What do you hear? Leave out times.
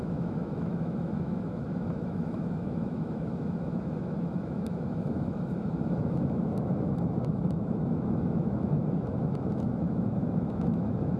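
Steady in-flight cabin noise of a British Airways Airbus A380-841 on its descent.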